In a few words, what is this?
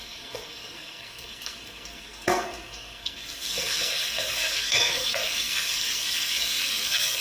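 frying food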